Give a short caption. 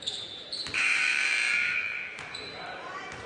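Live basketball game sound in an echoing gym: the ball bouncing on the hardwood floor, sneakers squeaking, and players and coaches calling out.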